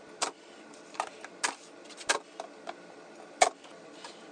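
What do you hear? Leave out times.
A nail gun drives brads into a plywood lid on a pine box: about a dozen sharp shots at irregular spacing.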